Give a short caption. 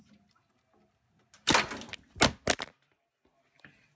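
Pliers and hands working the plastic flow adapter out of a Worcester Greenstar combi boiler: scattered clicks and scrapes of tool on fittings.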